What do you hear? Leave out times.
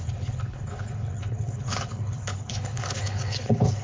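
Small clicks and rattles of plastic and metal RC car parts as a drift wheel is handled and fitted onto the chassis.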